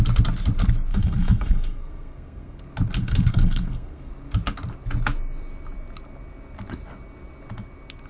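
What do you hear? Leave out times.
Typing on a computer keyboard: irregular runs of key clicks with short pauses between them, and dull low thumps under the busiest stretches.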